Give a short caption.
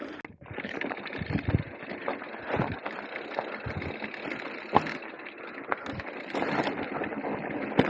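Radon Deft 8.0 electric mountain bike riding a rocky trail: tyres crunching over stones, with frequent sharp knocks and rattles from the bike.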